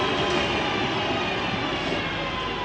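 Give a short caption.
West Midlands Railway Class 323 electric multiple unit running into the platform and slowing to a stop. A steady rumble of wheels on rail.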